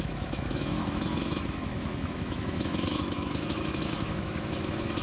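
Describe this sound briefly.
Trail motorcycle engine running over a rough dirt track, its revs rising and falling with the throttle.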